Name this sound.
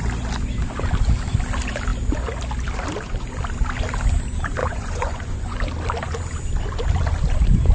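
wind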